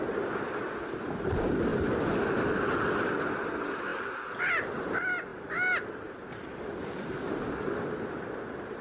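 Sea surf washing steadily on a shore. A bird calls three times in short, harsh calls about five to six seconds in, and there is a brief thump about one and a half seconds in.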